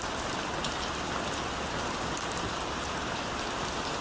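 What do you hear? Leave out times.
Steady gentle rain falling, with scattered sharp drops standing out.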